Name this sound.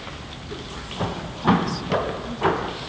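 footsteps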